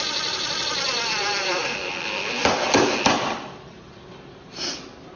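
Cordless drill/driver driving a screw into plywood to fix a caster, its motor whine dropping in pitch as the screw bites. The whine stops after three sharp clicks about two and a half seconds in, followed by a few light ticks near the end.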